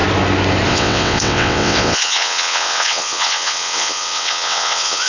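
A steady low hum for about two seconds, which then stops abruptly. After it come scattered small metal clicks and taps as a T-handle hex key works the bolts of a CNC spindle mount.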